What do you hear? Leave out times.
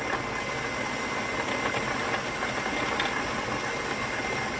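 Electric stand mixer running steadily, its twin beaters whisking raw egg whites that are still liquid and frothy, with a faint constant high whine.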